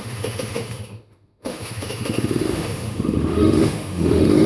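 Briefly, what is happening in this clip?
Honda Tact AF24 scooter's small two-stroke engine starting after a brief first attempt, revved in a series of quick blips, settling to a steady run, revved again.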